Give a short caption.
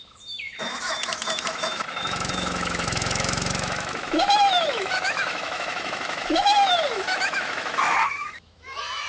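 Tractor engine running in two long stretches.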